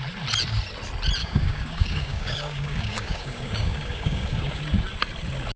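Wind and choppy water lapping around a small boat, with several short, high chirping calls from seabirds in the first few seconds. The sound cuts out briefly near the end.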